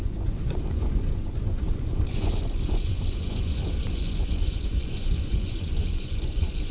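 Wind rumbling on the microphone of a camera riding along a paved bike trail, with tyre noise beneath. A faint, high, steady whine joins about two seconds in and stops near the end.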